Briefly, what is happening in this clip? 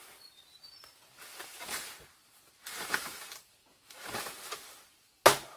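Crunching and rustling of dry leaves, bamboo litter and brush underfoot and by hand.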